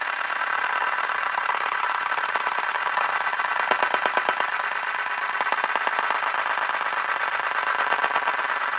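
A rotating mechanism whirring steadily with a fast rattling pulse, swelling a little about halfway through.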